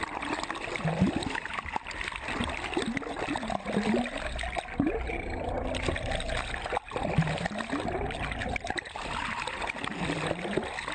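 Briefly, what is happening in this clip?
Rushing, sloshing seawater heard underwater through a submerged camera's housing.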